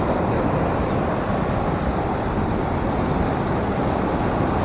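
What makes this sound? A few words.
dam spillway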